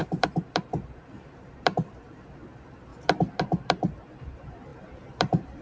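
Computer mouse clicking: about a dozen short, sharp clicks in irregular clusters, as keys on an on-screen calculator emulator are pressed, with quiet room tone between.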